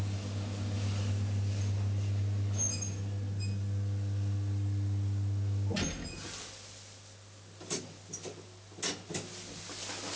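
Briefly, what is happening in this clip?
Schlieren traction elevator on a run.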